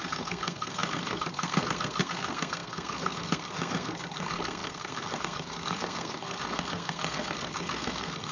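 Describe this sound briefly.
Sewing machine running steadily while stitching through a quilt, with a rapid even run of needle strokes.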